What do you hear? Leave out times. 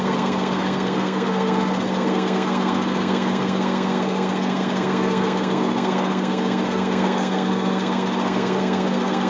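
Old 8 mm film projector running: a steady hum of its motor and cooling fan with the whir of the film mechanism.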